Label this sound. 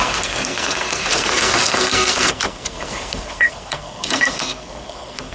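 car stereo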